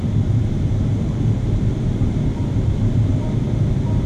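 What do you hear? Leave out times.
Steady in-cabin roar of a Boeing 777-300ER in flight: its GE90 engines and the rushing airflow, heard from a window seat.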